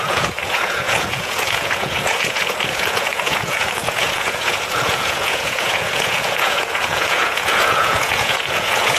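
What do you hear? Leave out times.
Tyres of a recumbent pedal quad rolling over a loose gravel road: a steady, dense crackle of crunching stones.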